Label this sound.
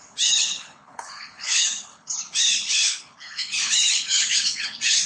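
monkey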